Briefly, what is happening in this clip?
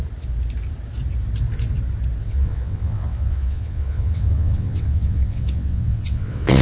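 Small clicks and taps of hands working a small metal pick into a plastic RC steering knuckle to push out its wheel bearings.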